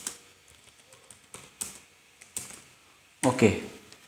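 Computer keyboard keystrokes: a few separate key presses spread over about three seconds, then a spoken "okay" near the end.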